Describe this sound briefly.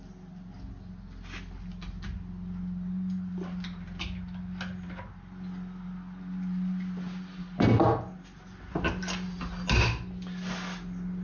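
Hand crimping tool being worked on a 50 mm² crimp lug and heavy battery cable, making a run of light clicks as the handles are squeezed.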